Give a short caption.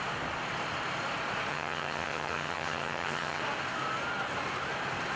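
Steady, distant roar of a Boeing C-17 Globemaster III's four Pratt & Whitney F117 turbofan engines as the transport approaches to land.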